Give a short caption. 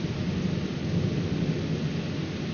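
Rolling thunder.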